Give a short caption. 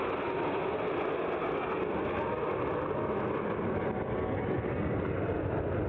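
Steady, loud jet-engine noise from a formation of four fighter jets flying past.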